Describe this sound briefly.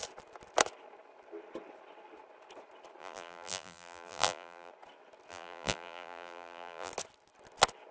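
Irregular small, sharp clicks and taps as fingers handle tiny coquina shells and a hot glue gun.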